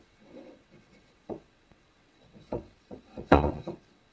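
Walnut axe handle being turned in the hand and set against a wooden block and workbench: soft rubbing, then a few light wooden knocks, the loudest cluster about three and a half seconds in.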